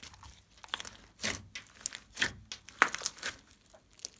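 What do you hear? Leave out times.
Slime mixed with clay and small beads being stretched and pressed by hand: runs of wet crackling and sharp popping clicks.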